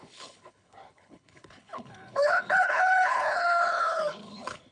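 A rooster crowing once, a single drawn-out call of about two seconds that begins one and a half seconds in, rises, holds and drops at the end. Before it, soft scuffling and panting from dogs at play, and a sharp knock just after the crow.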